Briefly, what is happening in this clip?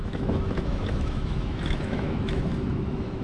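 Wind rumbling on the microphone as the camera moves along a dirt trail.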